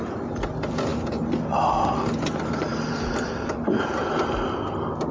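Light mechanical clicks and handling noise from fishing tackle and the boat as a small bass is lifted aboard, with a brief rustle about two seconds in and one short falling squeak just before four seconds.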